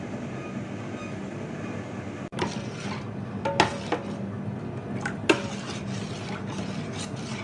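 Metal spoon stirring a white flour mixture in a stainless steel bowl, with a few sharp clinks against the bowl, the loudest about three and a half and five seconds in.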